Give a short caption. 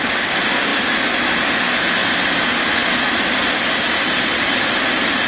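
Jet engines of a Boeing 777 airliner idling on the apron after start-up, a steady rushing noise with a faint high whine.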